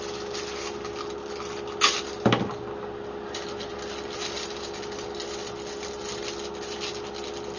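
Plastic packaging of a sterile syringe crinkling and rustling as gloved hands handle it and pull it open, with a sharp crackle about one and a half seconds in and a short knock just after. A steady hum runs underneath.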